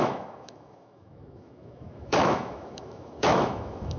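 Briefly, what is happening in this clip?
Three pistol shots of slow, aimed fire.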